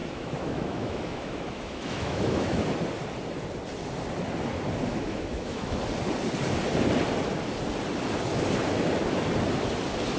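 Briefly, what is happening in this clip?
Wind buffeting the microphone over choppy open sea, with waves rushing and slapping.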